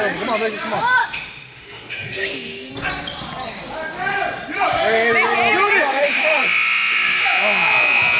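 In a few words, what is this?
buzzer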